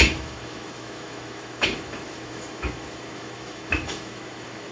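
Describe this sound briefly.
Five sharp knocks on the kitchen work counter while flatbread dough is rolled out, the first the loudest, over a steady low hum.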